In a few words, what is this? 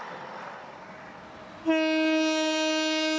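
train horn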